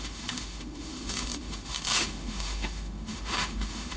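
White wrapping paper around a boxed action figure being unfolded and crinkled by hand, in irregular rustles. There is one sharper, louder crackle about two seconds in.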